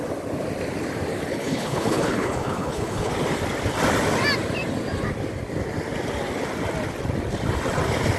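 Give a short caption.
Small sea waves breaking and washing up a sandy beach.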